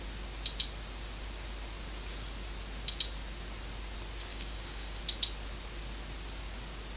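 Computer mouse clicks, four in all, each heard as two quick ticks a fraction of a second apart, over a steady faint hiss and low hum.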